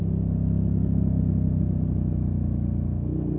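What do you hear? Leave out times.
KTM 1290 Super Adventure S's V-twin through an aftermarket Wings exhaust, pulling under load.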